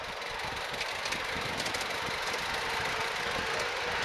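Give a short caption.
Miniature steam locomotive running along its track with the riding car.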